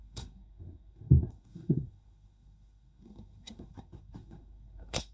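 Clicks and knocks of metal parts as the bobbin case is fitted into the shuttle of a vintage Jones M949 sewing machine and the machine is handled. A few louder knocks come in the first two seconds, then a run of small clicks, and one sharp click near the end.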